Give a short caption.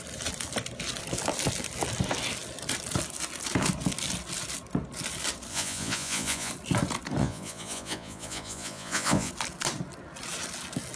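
Clear plastic shrink wrap being torn and crumpled off a cardboard box: a long, irregular run of crackles and sharp snaps.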